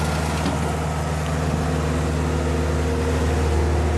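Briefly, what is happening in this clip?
Case skid steer's diesel engine running steadily under load, driving a Coneotec AP1000 hydraulic mill attachment whose cutting drum grinds up the ground surface.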